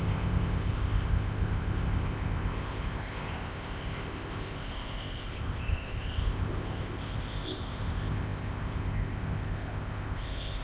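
Steady road traffic noise: a continuous low rumble, with a few faint short high tones here and there.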